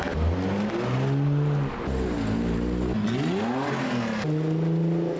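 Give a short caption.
Several sports cars' engines revving one after another as they pull away, each blip of the throttle rising and falling in pitch. Among them are a Toyota GR Supra, a Nissan S14 and a Mazda RX-8 rotary.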